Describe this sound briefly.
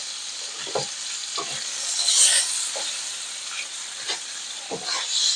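Pancake batter sizzling in a hot frying pan, with a utensil stirring, scraping and clicking against the cookware.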